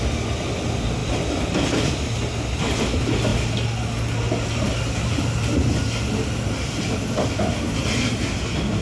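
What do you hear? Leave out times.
Tobu 8000 series electric train heard from on board as it pulls away from a station, with a low steady hum throughout. There is a short hiss.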